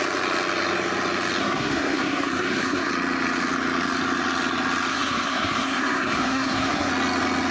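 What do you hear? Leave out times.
Zetor tractor's diesel engine running steadily as it pulls a large trailer.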